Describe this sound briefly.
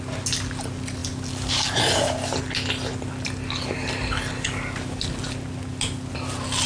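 Two children biting into and chewing juicy watermelon slices close to a clip-on microphone: repeated wet crunches and chewing.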